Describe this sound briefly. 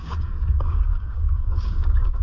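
Wind rumbling on the microphone over water lapping at the hull of a small outrigger canoe, with a few short splashes.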